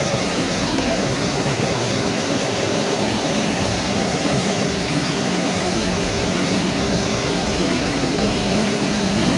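Stainless-steel tunnel microwave sterilization machine running: a loud, steady rushing noise with a constant low hum underneath, cutting in abruptly just after the start.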